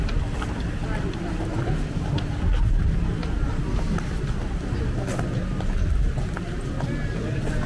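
Outdoor pedestrian street ambience: passers-by's voices in the background, scattered footstep clicks and an uneven low rumble, loudest about two and a half seconds in.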